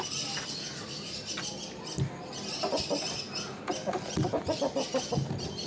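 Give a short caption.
Aseel rooster giving scattered short clucks.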